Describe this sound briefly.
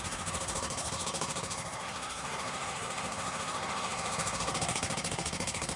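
27 hp Kohler V-twin engine of an Exmark Lazer Z zero-turn mower idling steadily, running at idle again on a newly fitted carburetor.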